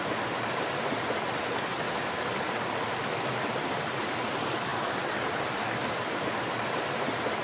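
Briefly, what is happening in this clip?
Small stream spilling over a rocky cascade into a pool: steady rushing, splashing water.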